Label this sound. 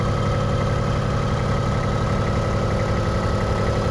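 tractor engine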